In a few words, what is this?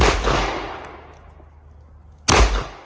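pistol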